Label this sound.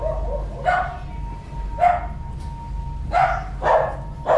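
dog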